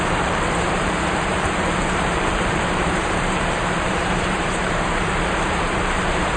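Steady rain falling in a thunderstorm, an even hiss with no thunder or other sudden sounds.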